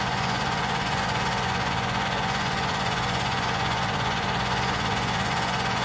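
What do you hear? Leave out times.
Film projector running: a steady motor hum with the even whir of its mechanism, unchanging throughout.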